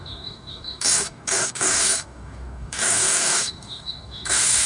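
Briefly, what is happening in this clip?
Aerosol degreaser hissing out through a straw nozzle onto a corroded brake calliper, in a string of bursts.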